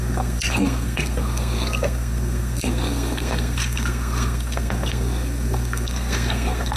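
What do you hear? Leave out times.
Close-miked chewing and biting of fried chicken nuggets and a biscuit: scattered soft crunches and wet mouth clicks, with a few louder smacks standing out. A steady low hum runs underneath.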